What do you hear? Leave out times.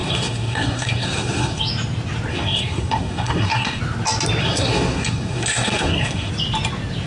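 Scattered light metallic clinks and taps as bolts, washers and a gasket are fitted by hand to an exhaust flange between a catalytic converter and muffler, over a low steady hum.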